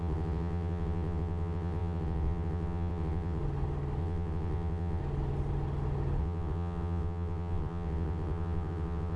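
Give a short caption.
Harley-Davidson Road Glide ST's Milwaukee-Eight 117 V-twin engine running steadily, a low even engine note with no change in pace.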